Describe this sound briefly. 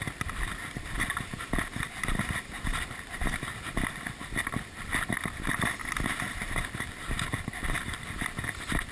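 Footsteps crunching on a gravel path, with wind buffeting the body-worn camera's microphone and irregular knocks and scuffs throughout.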